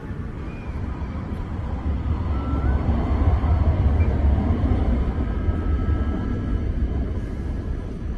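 A large vehicle passing close by on a city street: a low rumble that swells toward the middle and eases off near the end.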